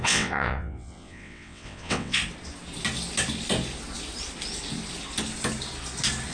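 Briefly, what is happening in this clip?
Hammer driving small nails through a flex sheet into a wall.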